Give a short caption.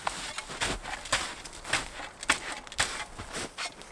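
Crunching in crusty snow, heard as an irregular string of crunches, as of someone moving around on foot.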